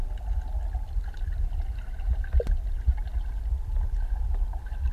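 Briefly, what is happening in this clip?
Underwater sound picked up through an action camera's waterproof housing: a steady, muffled low rumble of moving water with scattered small clicks and crackles.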